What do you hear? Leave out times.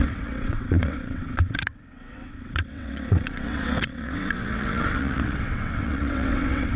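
Dirt bike engine heard from the rider's own helmet, revving up and dropping back again and again as it is ridden along a rough forest trail, with many sharp clattering knocks from the bike and ground.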